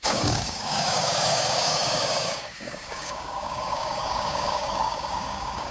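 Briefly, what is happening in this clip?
Crocodile growling.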